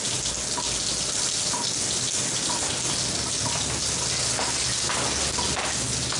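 Tap running into a washbasin: a steady stream of water, with a few brief louder splashes in the second half.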